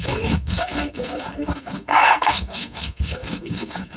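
Stone roller rubbed back and forth over a flat grinding stone (sil-nora), grinding ginger and cumin into a wet paste. Quick, even scraping strokes, about three to four a second.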